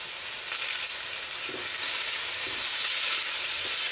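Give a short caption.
Pork and napa cabbage sizzling and being stir-fried in a hot cast iron wok, with the chili bean sauce just added.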